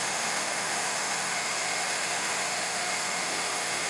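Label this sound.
sawmill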